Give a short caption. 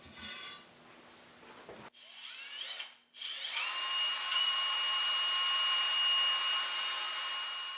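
Cordless drill with a paddle mixer stirring ceramic glaze in a bucket.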